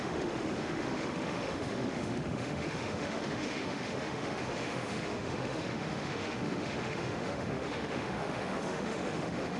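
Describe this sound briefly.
Diesel-hauled passenger train on the move, heard from an open carriage window: the steady drone of the Class 37 locomotive with wheels running on the rails and wind rushing past the microphone.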